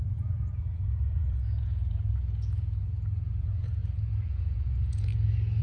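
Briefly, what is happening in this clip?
Wind buffeting the microphone.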